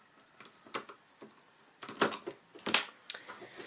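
Light plastic clicks and taps of a hook and rubber bands against the pegs of a plastic loom-band loom, irregular, sparse at first and louder and busier in the second half.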